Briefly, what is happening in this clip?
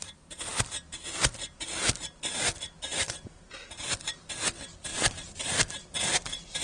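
A blade slicing through kinetic sand, a crisp crumbly crunch with each stroke.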